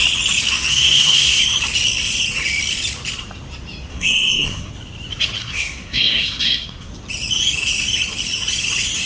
Byron bay. Fruit Bat colony
A colony of hundreds of Fruit Bats wakes up in a local wetland. Their calls can be heard throughout the night as they fly over houses and farms in search of fruit and nectar.